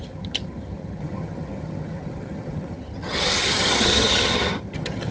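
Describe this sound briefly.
Paper prints being handled and slid on a table.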